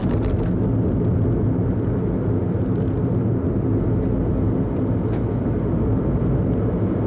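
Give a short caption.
A car's engine running and its tyres on the road while driving, a steady hum and road noise throughout.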